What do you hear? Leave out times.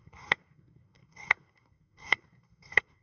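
Kitchen knife slicing a small onion on a wooden chopping board.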